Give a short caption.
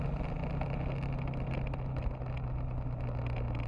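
Motorbike engine running at a steady cruising speed, its hum rising and falling a little, with road and wind noise on the microphone.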